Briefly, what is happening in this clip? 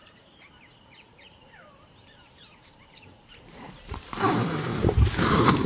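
Female leopard snarling and growling at a courting male, warning him off.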